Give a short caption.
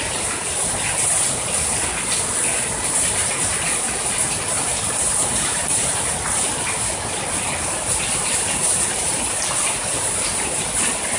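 Steady rain falling on a garden, an even high hiss with scattered drop ticks.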